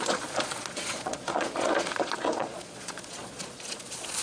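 A car's rear wing being handled and set down onto the trunk lid: a sharp knock at the start, then scattered light clicks, taps and rustling as it is shifted into position. It goes quieter after about three seconds.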